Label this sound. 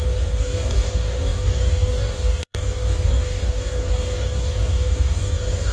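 room hum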